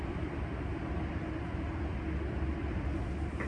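An older MBTA Red Line subway train running through a tunnel, heard from inside the car: a loud, steady rumble of wheels on rails and running gear.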